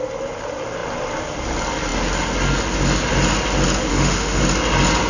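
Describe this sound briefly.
A few light knocks and clicks.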